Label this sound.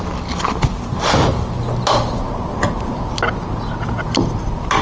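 pliers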